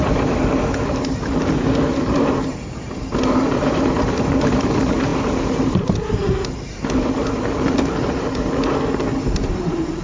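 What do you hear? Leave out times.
Mountain bike rolling fast down a dirt jump trail: steady rumble of tyres on dirt and wind on the microphone, with a steady buzzing hum.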